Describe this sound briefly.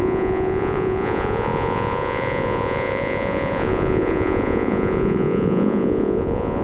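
Non-wing micro sprint car's 600cc motorcycle engine at racing revs, its pitch dipping briefly as the driver lifts for each turn and rising again down the straights.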